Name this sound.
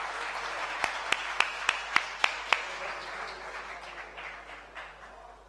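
applause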